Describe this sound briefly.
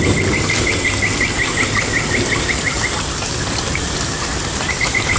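Water trickling and splashing steadily from a small paludarium waterfall.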